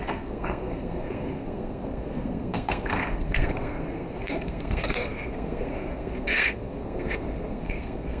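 VCR mechanism running a head-cleaning cassette, giving scattered mechanical clicks over a soft steady hiss, with two sharp clicks about four and a half seconds in.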